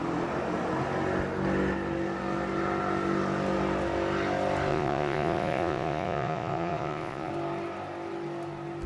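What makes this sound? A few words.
engine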